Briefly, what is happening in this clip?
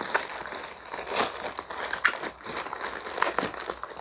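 Grey plastic courier mailer bag crinkling as a hand pulls and tears at it, in irregular crackles.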